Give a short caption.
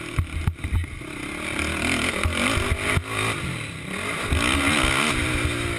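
Racing quad's engine revving hard and easing off again and again, its pitch sweeping up and down, cutting out briefly a few times, heard on a helmet camera over a steady rush of wind and knocks from the rough track.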